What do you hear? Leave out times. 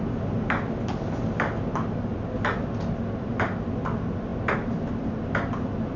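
Table tennis rally.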